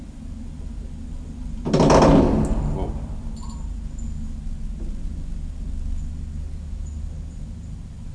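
Vintage gateless JÄRNH elevator car travelling down its shaft with a steady low rumble and hum. About one and a half seconds in comes one loud, short burst of noise that dies away within a second.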